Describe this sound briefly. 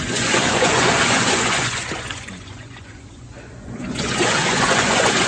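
Panasonic NA-FD10X1HRM top-load washing machine in its wash cycle.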